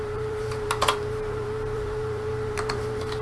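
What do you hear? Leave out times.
Typing on a computer keyboard in short bursts of keystrokes with pauses between.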